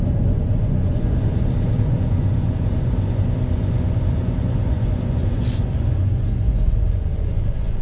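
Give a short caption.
Caterpillar C13 diesel of a Kenworth T800 dump truck heard from inside the cab, running steadily at idle.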